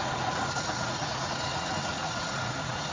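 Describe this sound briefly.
Sawmill band saw running steadily as its blade cuts lengthwise through a mahogany log.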